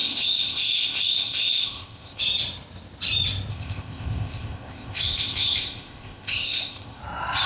Sound effects > Animals
Zoo - Ambience; Various Parrots and Spider Monkey
Black-handed spider monkey, cockatoo, rose-ringed parakeet, and blue-and-gold macaws can be heard among others. Recorded with an LG Stylus 2022.
aviary, bird, birds, exotic, jungle, macaw, parrot, tropical, zoo